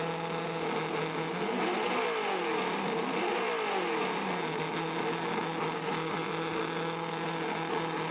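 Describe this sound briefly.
Simulated engine sound from a Traxxas On-Board Audio module's speaker in an RC Slash, idling steadily and revving up and back down a few times as the throttle is worked.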